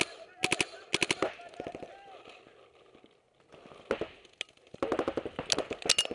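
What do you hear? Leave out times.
Paintball markers firing rapid streams of shots in a close exchange of fire.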